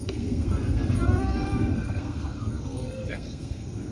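People talking, with a low rumble of wind on the microphone underneath. One sharp knock sounds about a third of a second in.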